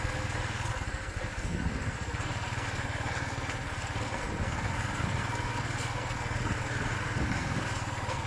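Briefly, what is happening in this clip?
A small engine running steadily with an even low hum.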